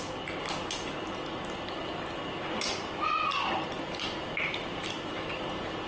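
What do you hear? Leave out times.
Cooked crab shells being cracked and picked apart by hand, with irregular sharp clicks and snaps, a few of them much louder.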